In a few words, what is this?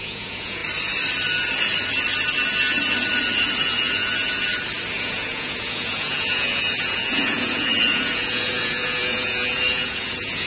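angle grinder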